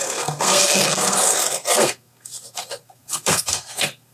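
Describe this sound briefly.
Packing tape on cardboard boxes being slit with a utility knife and pulled up.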